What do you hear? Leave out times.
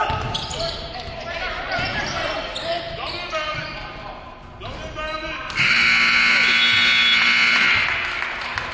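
Basketball game in a large, echoing gym.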